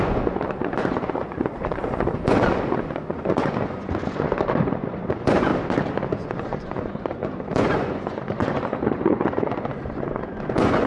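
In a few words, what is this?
fireworks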